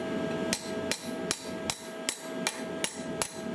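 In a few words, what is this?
hammer on anvil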